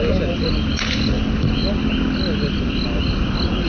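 Insects chirping in a steady pulsing chorus, about four chirps a second, over faint distant voices of players. A sharp knock about a second in and a duller thump half a second later stand out.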